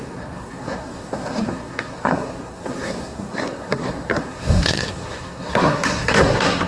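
Dry-erase marker on a whiteboard, tapping and rubbing in short quick strokes as dashed lines and tick marks are drawn along a ruler. A louder knock and scrape comes about five seconds in.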